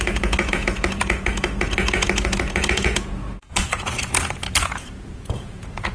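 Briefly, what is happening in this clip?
Typing on a KeyCool KC84 mechanical keyboard with its stabilizers still untuned.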